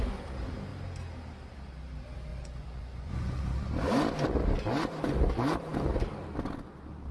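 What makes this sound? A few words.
car engine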